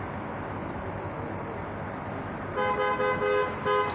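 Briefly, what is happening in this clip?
Steady drone of idling engines and street traffic.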